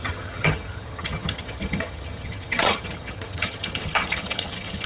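Slime on a wire cooling-rack grid giving off scattered sticky pops and crackles as it is pressed into the grid and pulls away from the wires. The loudest crackle comes a little under three seconds in.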